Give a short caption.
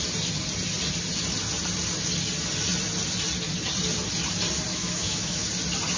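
Steady background hiss with a low hum.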